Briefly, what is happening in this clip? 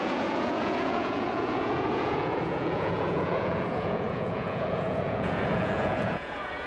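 A formation of F-15J fighter jets flying past with loud jet-engine noise.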